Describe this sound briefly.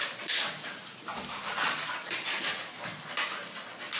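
Bullmastiff puppies and a small dog play-fighting: panting and scuffling, with scattered sharp clicks and knocks. The sound is faint throughout.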